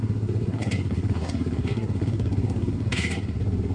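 Suzuki Gixxer SF250's single-cylinder four-stroke engine idling steadily with an even, fast pulse, with a few brief hissy noises over it, the strongest about three seconds in.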